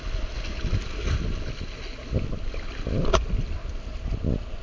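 Wind buffeting the camcorder microphone as a steady low rumble, with a sharp knock about three seconds in.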